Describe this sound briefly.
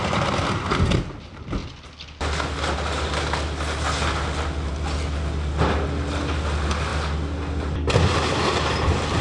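Diesel engine of a tracked excavator running steadily while its arm tears into a wooden building, with timber cracking, splintering and crashing down.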